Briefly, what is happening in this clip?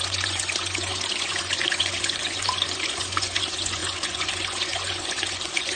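A small stream of water trickling and splashing over rocks into a shallow pool.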